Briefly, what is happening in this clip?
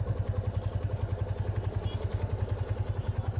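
Yamaha FZ motorcycle's single-cylinder engine running at low revs while riding, a rapid even thudding.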